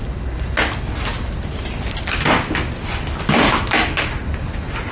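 Plastic Ziploc bag crinkling and crackling in several short rustles as an epoxy-glued strip of Velcro and brush bristles is handled and peeled off it.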